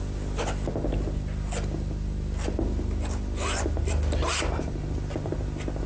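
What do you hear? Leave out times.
Palette knife scraping and dabbing oil paint onto a canvas: faint, scattered rubbing strokes over a steady low hum.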